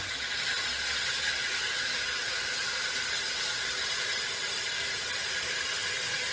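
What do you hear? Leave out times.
Steam hissing from an Austerity 0-6-0 saddle tank steam locomotive as it drifts into the platform, growing steadily louder as it comes closer.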